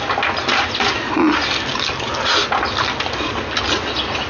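Close-up chewing and lip-smacking of a man eating chicken and rice by hand: a string of irregular wet clicks and smacks, with a short low grunt about a second in.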